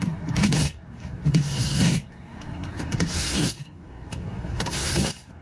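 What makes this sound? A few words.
impact wrench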